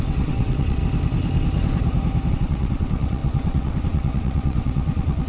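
Motorcycle engine running steadily while riding, its firing pulses a fast, even beat.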